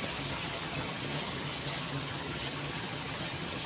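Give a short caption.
A faint insect trill: one steady, high-pitched chirring tone that runs on unbroken, with a few soft clicks now and then.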